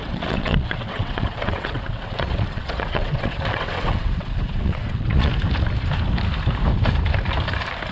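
Chain-link fence drag weighted with wooden pallets scraping and rattling over dry pasture ground as it is towed, breaking up dried manure piles, a dense run of small knocks over a steady scraping noise. Wind rumbles on the microphone underneath.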